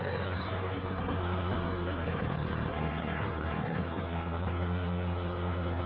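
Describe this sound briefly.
Fiat 480 tractor's diesel engine running steadily under heavy load as it hauls a fully loaded sugarcane trolley out of the field.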